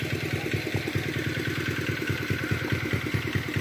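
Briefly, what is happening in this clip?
Small engine running steadily at an even, fast beat, with a slowly wavering whine above it: the pump engine used to drain the pond.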